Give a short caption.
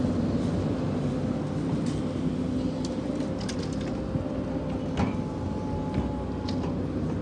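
Sany excavator's diesel engine running at a steady speed, with scattered sharp clicks and scrapes of shovels spreading sand in a steel dump-truck bed.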